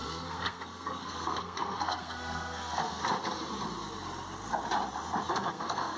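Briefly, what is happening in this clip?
L&T Komatsu PC200 hydraulic excavator's diesel engine running steadily, with repeated metallic clanks and rattles from the machine as it works.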